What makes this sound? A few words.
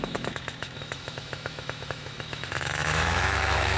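paramotor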